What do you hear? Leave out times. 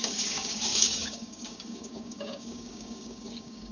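Shower water spraying and splashing steadily.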